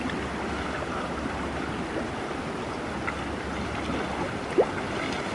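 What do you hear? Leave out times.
Steady rush and lapping of river water.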